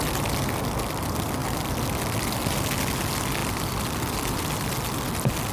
The Poplars High Street Hawthorn Road Back High Street West Avenue Ivy Road
At the back of a car park
behind a church
one car
Unseen
a dunnock sings from undergrowth
Woodpigeons display on the rooftops
the male’s deep bow and tail lift
People walk along the street
looking ahead most don't see me
one man does he gives me a thumbs up